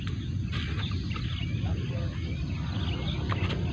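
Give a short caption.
Small birds chirping on and off over a steady low rumble.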